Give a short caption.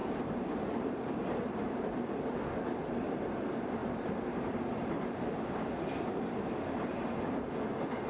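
Inside a Moscow 2024 (81-775.2/776.2/777.2) metro car running through the tunnel.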